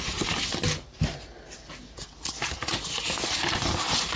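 Paper mailing envelope being pulled open and handled: paper rustling with a few sharp crackles.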